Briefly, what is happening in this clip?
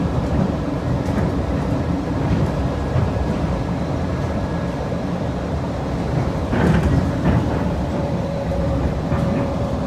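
Steady drone of an airport ramp, idling jet aircraft and ground equipment, with several steady whining tones that shift slowly in pitch.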